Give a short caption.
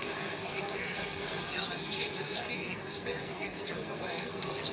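Basketball game broadcast audio playing at a low level: steady arena crowd noise with a basketball bouncing on the hardwood and a commentator's voice faintly under it.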